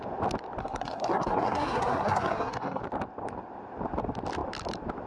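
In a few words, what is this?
wind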